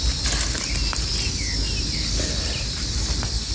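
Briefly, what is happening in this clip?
Weeds being pulled up by hand from dry garden soil: scattered short crackles and snaps as roots tear loose, over a steady high insect buzz and a low rumble.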